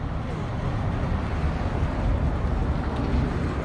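Steady street background noise, an even hum of road traffic.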